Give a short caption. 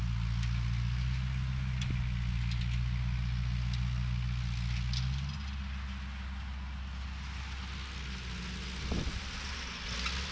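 Ford 8N tractor's four-cylinder engine running steadily.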